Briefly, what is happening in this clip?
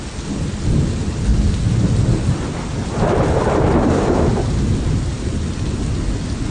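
Thunder rolling several times over a steady hiss of rain.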